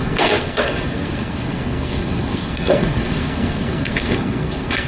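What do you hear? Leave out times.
Scattered clicks and taps from a laptop's keys and trackpad, about seven in all and irregular.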